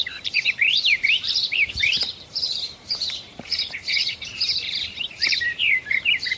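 Small birds chirping and twittering busily, with many quick rising and falling notes that start abruptly and cut off suddenly near the end.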